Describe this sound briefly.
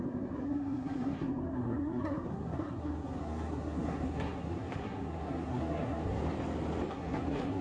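Tram 29, a heritage tram, running along its street track and getting steadily louder as it approaches and passes.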